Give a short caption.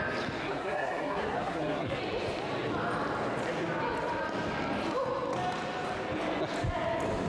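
Thuds of children's feet running and landing on a sports-hall floor and gym mats, with background chatter of children's voices.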